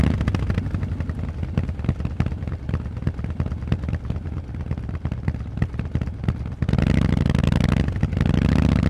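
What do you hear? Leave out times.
Harley-Davidson Forty-Eight's air-cooled V-twin running through Vance & Hines exhausts.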